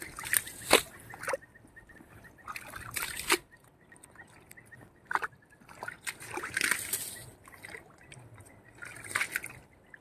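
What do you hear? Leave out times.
Shallow, muddy pond water sloshing, trickling and dripping, with many irregular small splashes.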